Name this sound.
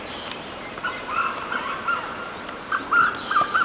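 junglefowl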